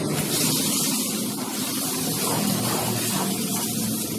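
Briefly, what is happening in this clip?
Rabbit-manure compost poured from a bucket and scattered around the base of a tree: a steady rustling patter of pellets on soil and gravel.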